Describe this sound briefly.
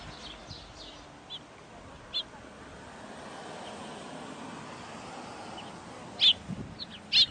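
Birds chirping: a run of small chirps early on.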